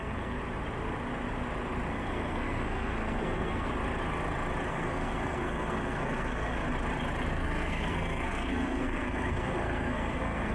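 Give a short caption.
Paccar MX-510 diesel engine of a DAF XF105 tractor unit idling steadily.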